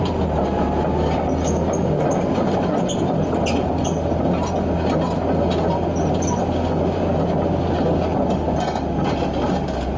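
Hitachi ZX280 tracked excavator travelling, its diesel engine running steadily under the clanking and occasional high squeaks of its steel tracks. Near the end the track clatter stops and the engine runs on.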